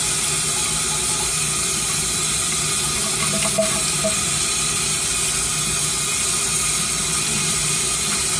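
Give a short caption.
Kitchen tap running into a stainless steel sink as fresh herb sprigs are rinsed under the stream by hand.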